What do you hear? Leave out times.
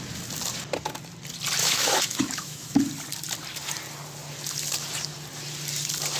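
Crumbled charcoal-cement cones crunching and pattering down into a bowl of water, splashing and sloshing as hands stir the wet mix.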